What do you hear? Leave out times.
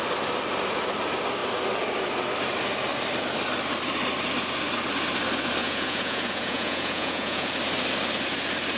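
A 5XZD-15AC grain cleaner and grader running steadily: an even, noisy rattle of grain moving over and falling from its screen deck, over a steady low machine hum.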